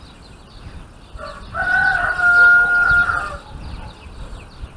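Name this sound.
rooster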